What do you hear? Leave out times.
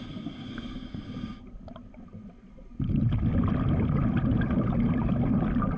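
Scuba diver breathing through a regulator, heard underwater: a hissing inhale through the demand valve alternates with a longer, louder rush of exhaled bubbles, about four breaths in all.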